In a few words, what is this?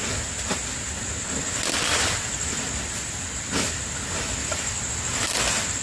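knocks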